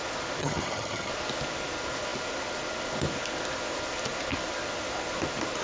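A few separate light clicks and taps from hands handling small tools and parts on a work mat, with a small cluster near the end, over quiet room tone.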